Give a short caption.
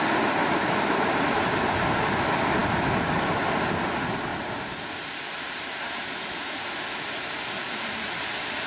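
Water rushing steadily over rocks at Dudhsagar Falls.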